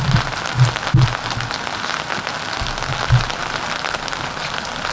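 Light rain pattering, with scattered drop ticks and a few dull thumps; the loudest thump comes about a second in.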